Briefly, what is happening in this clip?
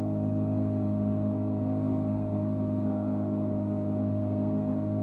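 Yamaha 9.9 hp outboard motor running at a steady, unchanging speed, pushing an inflatable boat along the river. It holds a constant pitch with a clear steady whine above the engine note.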